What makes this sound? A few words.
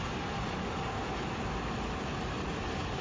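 freight train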